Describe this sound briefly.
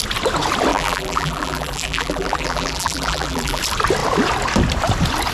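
Kayak paddle strokes in river water: the blades dip and splash.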